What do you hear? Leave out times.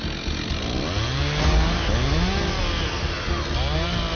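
Two-stroke top-handle chainsaw revving up and down several times while cutting, its pitch rising, holding and dropping with each throttle squeeze.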